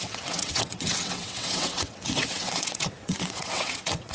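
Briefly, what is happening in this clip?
Foam-bead slime squeezed and kneaded by hand: dense, crunchy crackling and crinkling as the foam beads are pressed and squished.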